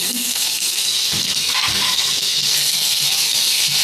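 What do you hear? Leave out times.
Crumbled paneer frying in hot oil in a pan.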